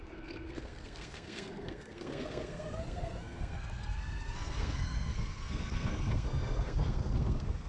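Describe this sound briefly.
Lacroix DSS50+ electric skateboard's motors whining.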